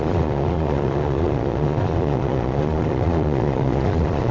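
Semi truck on the move: a steady, even drone of engine and road noise with no change in pace.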